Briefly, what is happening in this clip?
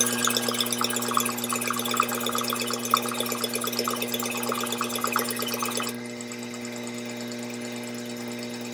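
Early-1910s L. J. Wing Hypress low-pressure blower running, freshly cleaned and oiled, pushing air out through its brass outlet with a fluttering rush.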